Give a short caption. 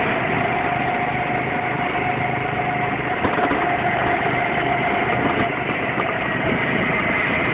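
Go-kart engine running at speed, heard from the driver's seat, its pitch rising and falling again and again as the throttle is opened and eased around the track.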